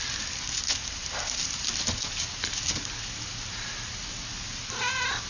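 Domestic cat giving one short, wavering meow about four and a half seconds in, after a few faint sharp clicks and taps, the loudest about two seconds in.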